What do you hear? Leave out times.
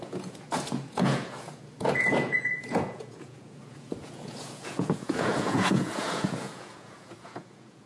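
2011 Toyota Camry's driver door being opened and someone climbing into the seat.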